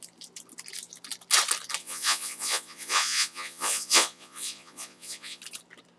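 Foil trading-card pack wrappers crinkling and tearing as the packs are pulled open by hand, in quick irregular crackles that stop about five and a half seconds in.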